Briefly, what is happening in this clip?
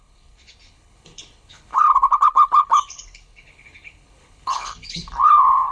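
Zebra dove (perkutut) singing.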